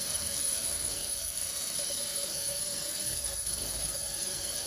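Steady hissing air noise of intensive care equipment, with a faint steady tone running under it.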